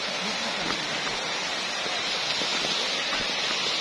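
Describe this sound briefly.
Steady rushing of a small mountain waterfall and the rocky stream below it.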